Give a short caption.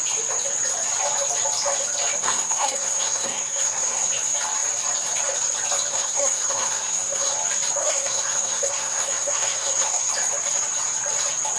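Steady, high-pitched chorus of insects, one unbroken shrill tone.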